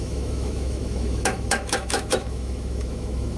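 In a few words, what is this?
electrical connector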